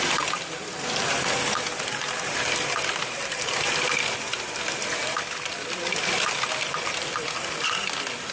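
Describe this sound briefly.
Lego Great Ball Contraption running: a steady clatter of plastic balls rolling and rattling through the modules and lifters, with scattered sharp clicks.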